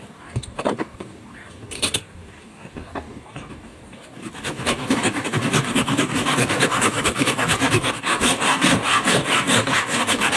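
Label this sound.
hand saw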